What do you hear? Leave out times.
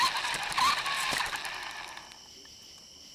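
Radio-controlled car running over pavement.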